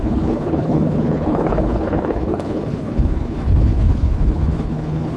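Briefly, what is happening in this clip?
Wind buffeting the microphone in irregular gusts on a ship's open deck at sea, with a low steady hum underneath.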